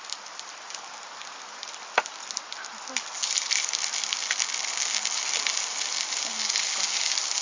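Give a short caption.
Rice balls frying in oil in a small pan, sizzling and crackling.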